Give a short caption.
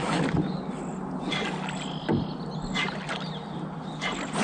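Water lapping and trickling quietly against the hull of a small boat, with scattered light clicks and a few knocks, the sharpest one late on.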